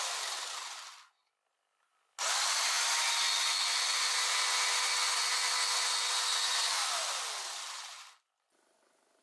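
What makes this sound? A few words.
jigsaw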